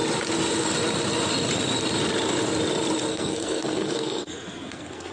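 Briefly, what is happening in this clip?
Electric ride-on toy buggy driving: its small motors and plastic gearboxes whine steadily as the plastic wheels roll on asphalt.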